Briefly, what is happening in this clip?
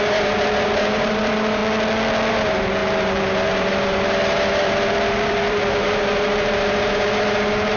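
Tiga SC84 sports racer's engine running hard at a high, nearly steady engine speed, heard loud from the open cockpit.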